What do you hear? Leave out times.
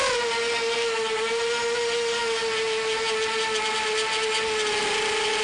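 Strider Flex 250 quadcopter's motors and propellers whining in flight, heard from its onboard camera.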